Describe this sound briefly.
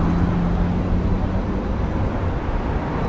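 A motor vehicle passing close by on a busy city street.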